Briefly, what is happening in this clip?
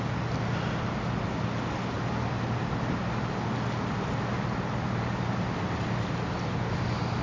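Motor boat's engine running steadily under way, a low even hum, over a constant rush of water along the hull and some wind.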